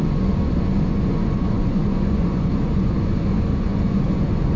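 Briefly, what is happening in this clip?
Steady cabin rumble inside an Airbus A220 taxiing, its Pratt & Whitney PW1500G geared turbofans running at taxi power.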